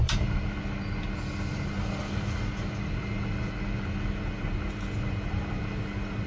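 Proxxon mini lathe running steadily with its belts set to the lowest speed, a long stainless steel bar spinning in the chuck: a steady low hum. A single sharp click just after the start.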